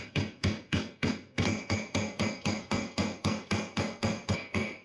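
Steady metal-on-metal hammer taps, about four a second with a brief pause about one and a half seconds in, each with a short metallic ring: a new bushing being driven into a Hydra-Matic transmission part, going in tighter than expected.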